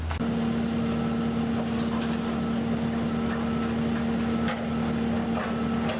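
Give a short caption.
Excavators working a demolition site: a diesel engine and its hydraulics run at a steady pitch, with debris clattering and scraping over them.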